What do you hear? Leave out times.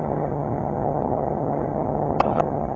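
Steady rushing wind buffeting the microphone of a harness-mounted camera on a paraglider in flight. A few sharp clicks stand out now and then.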